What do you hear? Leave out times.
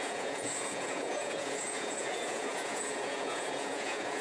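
Iron-ore hopper wagons of a freight train rolling past close by: steel wheels running on the rails with a steady rumble and rattle, and a faint high wheel squeal over it.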